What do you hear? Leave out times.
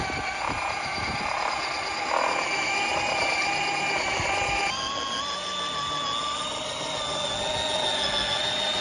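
Cordless power drill driving the go-kart's rear wheel, its motor whining steadily, with the kart's tyres rumbling over concrete.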